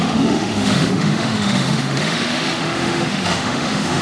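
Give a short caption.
Several eight-cylinder demolition derby car engines revving up and down, with a few sharp bangs from cars hitting each other.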